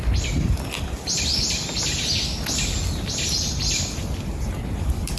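A bird calling: a quick run of about eight short, scratchy notes, ending around three and a half seconds in, over low wind rumble on the microphone.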